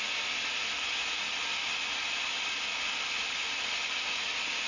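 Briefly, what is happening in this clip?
Electric food processor running continuously, puréeing hummus to make it smoother: a steady motor whir that holds at one level throughout.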